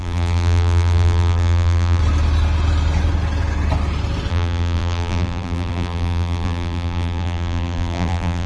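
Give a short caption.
Hydraulic rock breaker on a JCB 3DX backhoe loader hammering with rapid, evenly spaced blows.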